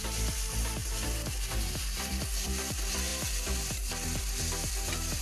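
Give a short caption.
Oil sizzling in a steel kadhai as boiled dal and spinach are stirred into a spiced tomato tadka, with a steel spoon scraping and clinking against the pan.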